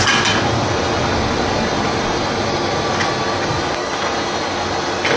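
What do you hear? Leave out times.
Homemade automated rifle-brass annealer running.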